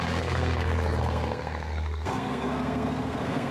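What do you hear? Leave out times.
1954 Freightliner tanker truck's engine pulling along the highway as the truck approaches and passes.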